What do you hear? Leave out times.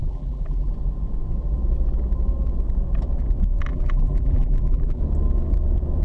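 Steady low rumble of a car driving, with engine and tyre noise heard from inside the cabin and a faint whine that drifts gently in pitch.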